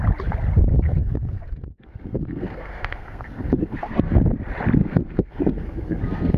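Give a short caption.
Wind buffeting the microphone and choppy lake water splashing around a sea kayak as it is paddled.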